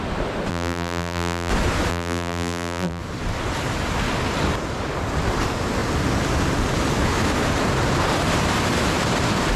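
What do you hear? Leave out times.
Ocean surf washing and breaking against a lava-rock shoreline.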